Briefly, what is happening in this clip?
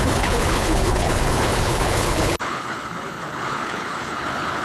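Heavy rain pouring down, with run-off streaming off a roof edge and scattered sharp drop impacts.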